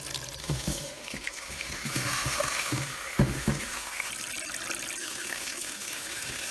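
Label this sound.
water tap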